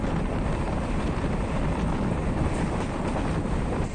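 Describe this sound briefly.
Indian Railways passenger train running at about 120 km/h, heard from inside the coach: a steady, loud rumble and rush of the wheels on the rails.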